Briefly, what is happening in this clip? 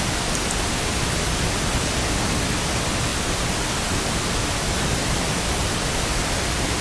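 Steady, even background hiss of room tone.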